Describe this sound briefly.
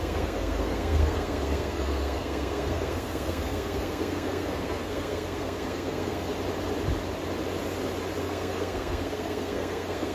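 Steady room noise from ceiling fans running, with a low rumble underneath that rises and falls.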